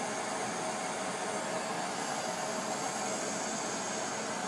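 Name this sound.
gas torch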